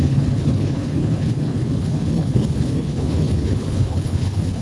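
Automatic car wash's high-pressure water jets hitting the car, heard from inside the cabin as a loud, steady low rumble.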